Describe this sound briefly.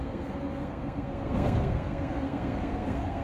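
Running sound of an E231 series electric commuter train heard from inside the car: a steady rumble of wheels on rail with a constant hum.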